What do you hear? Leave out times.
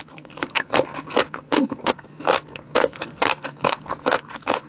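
Close-miked crunching and chewing of crisp rau tiến vua (celtuce stem strips), a rapid run of crackly bites that carries on without pause.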